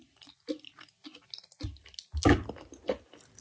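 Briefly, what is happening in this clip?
Dry chalk being bitten and chewed close to the microphone: many sharp, irregular crunches.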